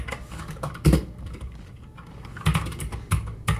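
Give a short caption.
Royal Kludge RK-61 60% mechanical keyboard being typed on.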